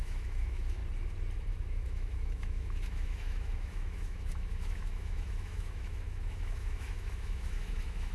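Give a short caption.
Wind buffeting the microphone as a steady, fluctuating low rumble, with waves washing against concrete breakwater tetrapods.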